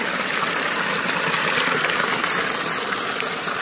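Water running steadily in a shallow, stony irrigation ditch, a continuous trickling wash.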